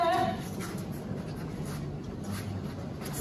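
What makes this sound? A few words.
shout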